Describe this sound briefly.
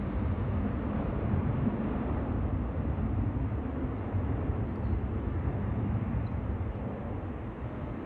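Delta Boeing 757-300 jet departing at takeoff power.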